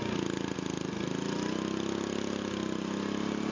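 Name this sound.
lawn mower engine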